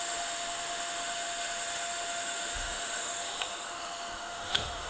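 Handheld hair dryer running steadily with a fixed whine, blowing hot air onto a rubber cover on the van roof to loosen it. There is a short click near the end.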